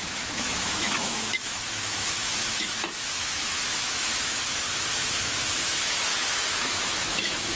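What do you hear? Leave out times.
Bean sprouts and vegetables sizzling in a large steel wok over high heat, with a steady hiss. A metal wok spatula stirs and tosses them, scraping and clinking against the wok now and then.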